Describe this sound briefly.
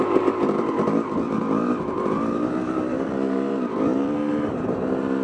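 Yamaha YZ250 two-stroke dirt bike engine under way, revving up and down over and over as the throttle is worked.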